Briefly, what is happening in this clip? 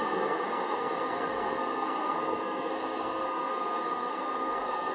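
ÖBB Railjet train hauled by a Siemens Taurus class 1116 electric locomotive running into the platform: a steady rushing of wheels and traction equipment with a few held tones.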